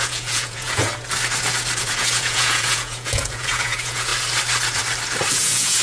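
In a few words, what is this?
water tap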